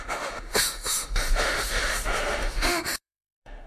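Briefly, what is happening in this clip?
Sounds of a struggle: gasping and pained cries from a beaten man, mixed with thuds and the rustle of bodies and clothing.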